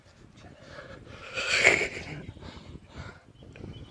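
A climber's hard, noisy breathing with the effort of mantling onto the top of a boulder, swelling to its loudest about two seconds in and then easing.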